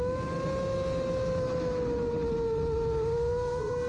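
Onboard audio of an FPV aircraft's electric motors: a steady whine that rises slightly about half a second in and sinks gently later, over a low rumble of wind on the microphone.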